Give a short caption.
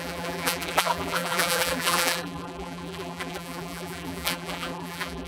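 Plastic paper tray of a Brother MFC-J6925DW inkjet printer being handled: a few sharp clicks and knocks.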